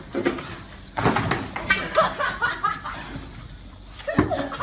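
Excited voices and laughter with a few sharp thuds. The last thud comes near the end, as a man slips and falls on wet ground beside an overturned plastic basin.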